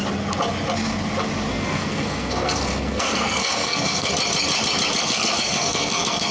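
Hitachi Zaxis 210F excavator's diesel engine running, then about three seconds in its hydraulic breaker starts hammering the concrete road in rapid, even blows.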